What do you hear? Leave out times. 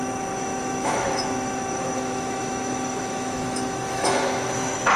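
Okuma & Howa ACT-35 CNC slant-bed lathe running an automatic cycle: a steady machine hum with several steady whines.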